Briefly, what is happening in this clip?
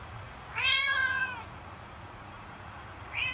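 Domestic cats meowing. One cat gives about six separate meows over a steady low hum.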